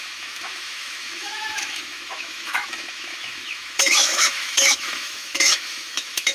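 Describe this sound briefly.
Food sizzling in hot oil in an aluminium kadai.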